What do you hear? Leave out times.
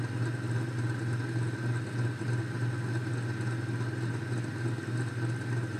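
Spin drier of a vintage Rolls Rapide twin-tub washing machine running empty.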